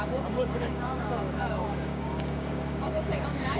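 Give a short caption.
Scattered shouts and calls of players and spectators at a lacrosse game over a steady, low mechanical hum.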